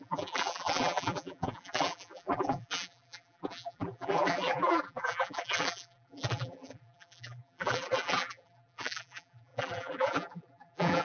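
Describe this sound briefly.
Plastic-wrapped trading-card packs crinkling and rustling as they are handled, in irregular bouts of crackling with short pauses between them.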